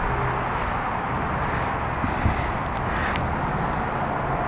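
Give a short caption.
Steady outdoor background noise, an even low rumble and hiss.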